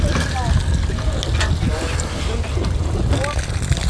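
Steady low rumble of a charter fishing boat's engine running, with faint voices of other anglers over it.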